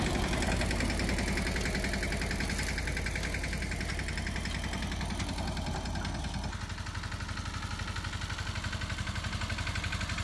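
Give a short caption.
Swaraj 717 mini tractor's single-cylinder diesel engine running steadily while pulling a loaded trailer. It grows a little fainter as the tractor moves off.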